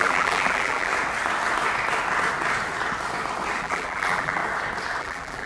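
Audience applauding, the clapping thinning out and dying away over the last couple of seconds.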